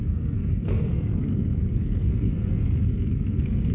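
Low, steady rumble of a crowd of sport motorcycle engines idling and running slowly in a tight pack, with a sudden sharper burst about a second in.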